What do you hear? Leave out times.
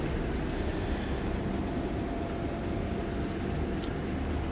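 Straight razor scraping over facial skin around the eyes in short strokes, a scattered series of crisp little scratches over a steady low room hum.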